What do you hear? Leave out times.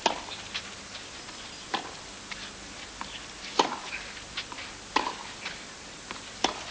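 Tennis ball hit back and forth by racket strings in a baseline rally on clay.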